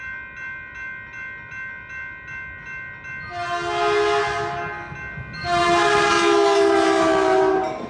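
Railroad crossing bell ringing steadily, about two strokes a second. A Caltrain locomotive's horn then sounds two blasts, the second longer and the loudest thing heard. The rumble of the passing double-deck commuter train rises near the end.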